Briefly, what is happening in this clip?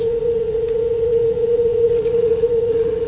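Steady single-pitch test tone from a valve radio's speaker as the set reproduces a modulated signal generator at 455 kHz, while its IF transformer slugs are tuned for peak output.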